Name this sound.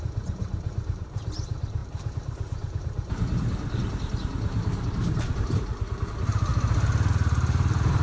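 motorcycle engine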